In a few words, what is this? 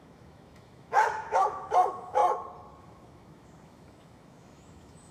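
dog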